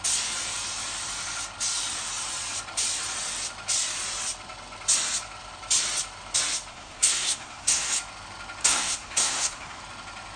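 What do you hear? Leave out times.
Compressed-air spray gun spraying finish onto carved wood.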